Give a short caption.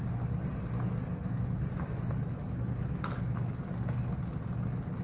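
Several small battery-powered robot fish toys swimming in a plastic tub of water, their tail-flapping motors making a rapid fine ticking and rattling, over a steady low hum.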